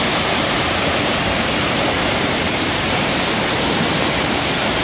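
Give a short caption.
A waterfall's steady rushing, even and unbroken, with falling water spread over the whole range from deep to hiss.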